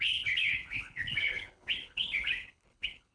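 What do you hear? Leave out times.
Caged songbirds singing in short, chirpy phrases, about eight bursts of quick notes with brief pauses between them.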